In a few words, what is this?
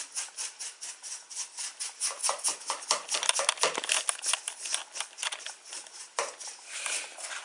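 fur grooming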